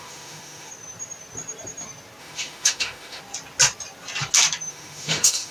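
Cloth rustling as hands slide over and smooth a length of trouser fabric on a padded cutting table: a quiet start, then a handful of short brushing swishes from about halfway in.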